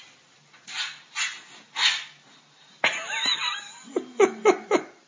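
A French bulldog puppy huffing in short breathy bursts, then a sudden thump and a high, wavering squeal about three seconds in. A person laughs in a quick run of short bursts just after.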